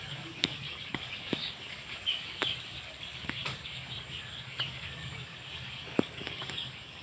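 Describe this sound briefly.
Rural field ambience: birds chirping faintly over a low steady hum.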